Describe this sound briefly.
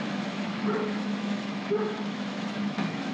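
Workshop machinery running off a three-phase converter.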